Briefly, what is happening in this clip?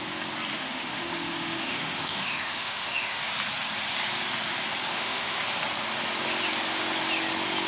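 Cut corn tortilla pieces frying in hot oil in an electric wok: a steady sizzle that grows louder as more pieces are dropped in.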